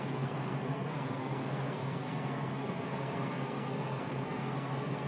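Steady low machine hum with an even hiss over it, unchanging throughout.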